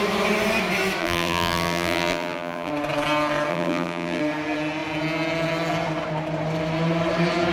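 Racing motorcycle engines running at high revs, a steady drone whose pitch drifts slowly up and down.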